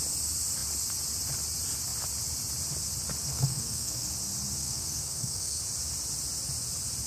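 Steady, high-pitched chorus of insects, a dense unbroken hiss, with a single soft thump about three and a half seconds in.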